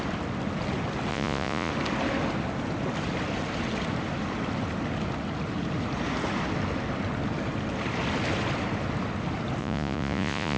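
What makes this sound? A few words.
waves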